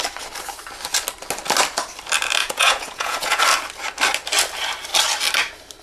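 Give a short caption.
Cardboard box being opened and a clear plastic blister tray slid out and handled.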